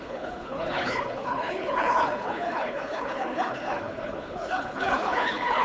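Many overlapping voices chattering and calling out in a large sports hall: the crowd at a taekwondo bout.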